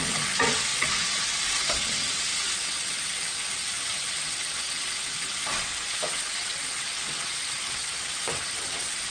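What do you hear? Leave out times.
Ground beef sizzling in a frying pan as freshly added ají amarillo sauce is stirred in with a wooden fork.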